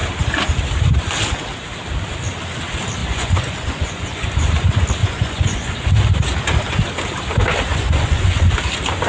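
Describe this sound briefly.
Scattered clicks, knocks and low bumps of gear being handled close to the microphone, irregular and with no steady rhythm.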